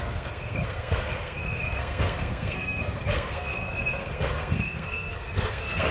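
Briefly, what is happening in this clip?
Hopper cars of a slow-moving coal train rolling past, with a steady low rumble and clacks of the wheels over the rail joints.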